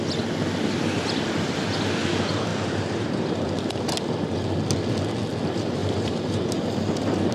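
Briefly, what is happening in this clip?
A road bicycle riding along, heard from its handlebars.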